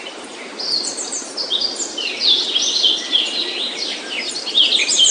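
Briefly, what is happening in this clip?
Birds chirping and trilling in many overlapping high-pitched calls, swelling and fading in several louder stretches over a faint steady background hiss.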